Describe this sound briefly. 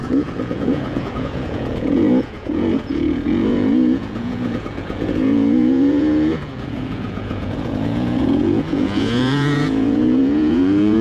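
Two-stroke engine of a KTM EXC 300 TPI enduro motorcycle, heard from on the bike, revving up and dropping back again and again as the throttle is opened and shut and the gears are changed.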